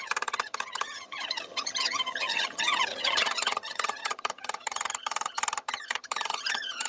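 Hand chisel being pushed through soft wood in repeated strokes: crackly cutting sounds with squeaky scraping as the blade slices the fibres.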